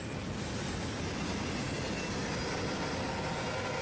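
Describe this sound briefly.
Double-stack intermodal freight train's well cars rolling past: a steady rumble and rattle of steel wheels on rail.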